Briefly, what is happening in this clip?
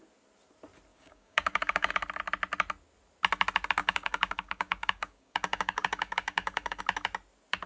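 Fast typing on a Tom680 mechanical keyboard with lubed Akko CS Lavender Purple tactile switches, PBT keycaps and a foam-filled case: a steady stream of keystrokes, broken by brief pauses.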